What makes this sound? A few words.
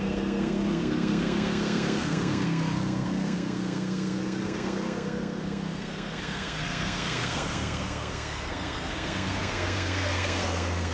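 jet airliner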